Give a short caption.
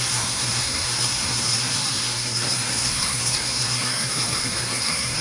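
Outdoor garden ambience: a steady low hum under a steady high-pitched drone.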